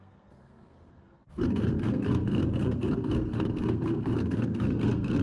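A loud vehicle engine running steadily with a rapid pulsing beat. It starts suddenly about one and a half seconds in after a quiet stretch and lasts about four seconds.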